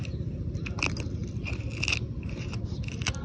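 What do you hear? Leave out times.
Chicken eggshell being cracked and peeled away by fingers.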